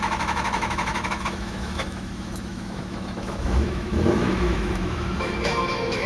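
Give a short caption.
1988 Toyota 4Runner's engine running at low speed as the truck crawls over a rocky trail.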